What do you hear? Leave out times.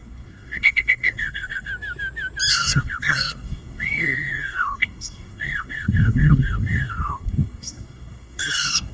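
Parrot calling: a string of sharp, falling screeches and whistles, with fast runs of short repeated chirps in between.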